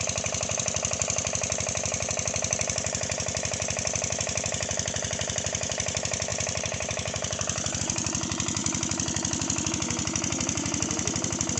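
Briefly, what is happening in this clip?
An engine running steadily with a fast, even knocking beat.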